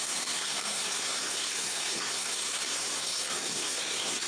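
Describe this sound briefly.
Steady rain falling, a dense even hiss, with a few sharp taps of drops striking close by.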